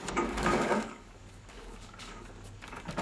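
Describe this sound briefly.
The TV drama's soundtrack playing quietly. It has a steady low drone.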